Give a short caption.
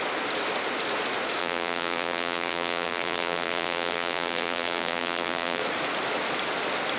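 Steady rain falling on foliage and leaf litter, an even hiss without breaks.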